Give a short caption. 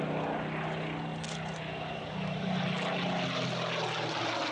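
Supermarine Spitfire Mk XIX's Rolls-Royce Griffon V12 engine and propeller on a display pass.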